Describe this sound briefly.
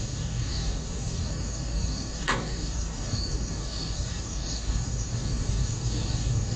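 Insects chirping steadily.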